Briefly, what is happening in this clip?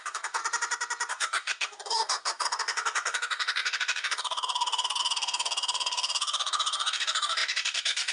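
Laughing kookaburra giving its laughing call.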